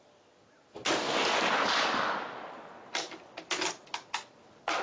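Single shot from an M96 Swedish Mauser long rifle in 6.5x55mm, the report fading out over about two seconds. After it comes a run of sharp metallic clicks and clacks as the bolt is worked to extract the case.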